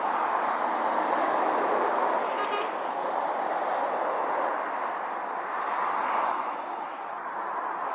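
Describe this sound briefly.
Steady roar of motorway traffic: lorries and cars passing at speed, mostly tyre noise on the road, swelling and easing as each vehicle goes by.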